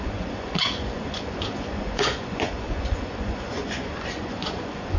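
Kitchen knife cutting raw chicken thighs on a cutting board, with a few sharp taps of the blade against the board, the loudest about two seconds in.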